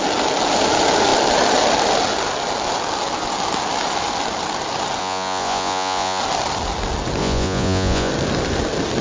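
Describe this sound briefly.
Storm wind outdoors.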